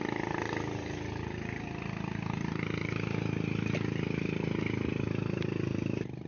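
A small engine running steadily, with a faint click about four seconds in; the sound drops away suddenly near the end.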